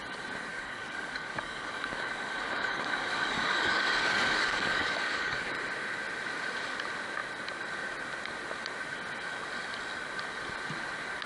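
Rushing whitewater around a kayak running a river rapid, swelling to its loudest about three and a half seconds in and then easing off, with scattered sharp ticks.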